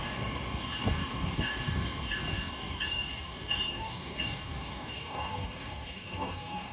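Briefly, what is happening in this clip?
Metra Electric Highliner II bilevel electric train pulling into a station.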